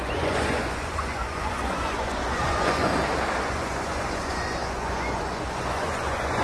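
Ocean surf breaking and washing in, swelling and easing every few seconds over a steady low rumble.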